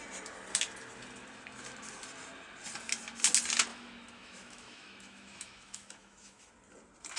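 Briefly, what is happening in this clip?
Hard plastic toy parts being handled: scattered clicks, taps and rustling as the wings of a plastic doll are taken off and new ones fitted by a harness.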